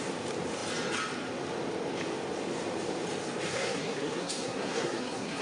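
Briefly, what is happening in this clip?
Steady roar of a gas burner under a large aluminium cooking pot, with a few light taps and rustles as spice powder is shaken from paper packets into the pot.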